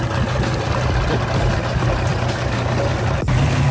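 Mercury EFI outboard motor running just after being started, with water churning at the stern. A sharp click comes about three and a half seconds in, after which the motor runs louder.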